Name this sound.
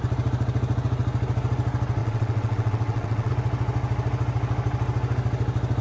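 ATV engine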